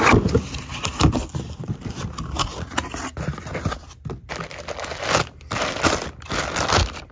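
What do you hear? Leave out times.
Irregular workshop handling of VW air-cooled engine parts on a workbench: metal knocks, clinks and scrapes with some rustling.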